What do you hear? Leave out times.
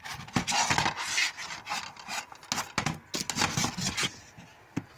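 Plastic DVD case being handled and turned over right at the microphone, rubbing and scraping against the fingers, with dense clicks and knocks.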